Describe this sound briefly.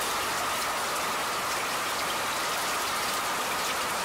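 Steady rain falling, a dense, even hiss with many small scattered ticks of drops, unchanging throughout.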